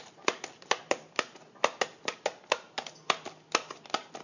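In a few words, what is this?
meat tenderizer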